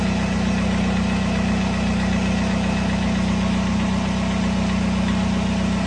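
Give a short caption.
Car engine idling steadily with a strong knocking noise.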